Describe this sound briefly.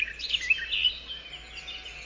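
Several birds chirping and singing together, many short rising and falling whistles overlapping.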